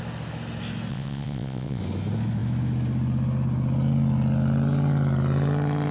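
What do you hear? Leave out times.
Off-road 4x4 engines working hard through deep snow.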